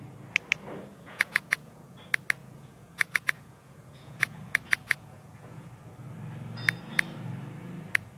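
Key-tap clicks from a smartphone's on-screen keyboard, one sharp click per letter typed, coming in quick irregular runs of two or three with a pause of nearly two seconds past the middle. A faint low hum lies underneath.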